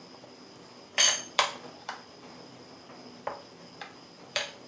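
Metal spoon clinking against a ceramic bowl while stirring thick coriander chutney: six short clinks, the first two the loudest.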